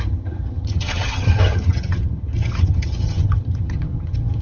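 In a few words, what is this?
motherboard handling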